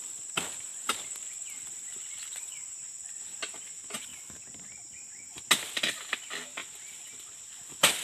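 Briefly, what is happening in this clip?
A dodos, an oil-palm harvesting chisel on a long pole, jabbing and cutting into the base of palm fronds and fruit-bunch stalks.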